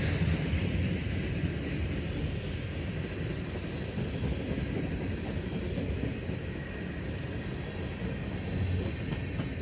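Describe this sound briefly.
Norfolk Southern freight train cars rolling past.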